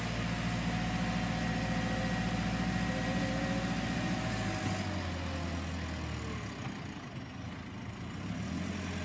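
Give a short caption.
JCB 531-70 telehandler's diesel engine running under load as the machine works a bucket, with a faint whine over the engine note.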